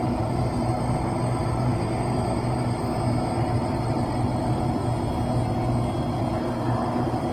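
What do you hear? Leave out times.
Steady low rumble of a swimming-pool hall's background noise, even throughout, with faint steady high hums above it.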